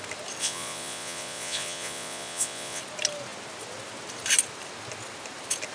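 A handful of light, scattered clicks and taps from a paint marker and hands working on an upturned coated metal baking pan while points are marked on it. The sharpest click comes about four seconds in.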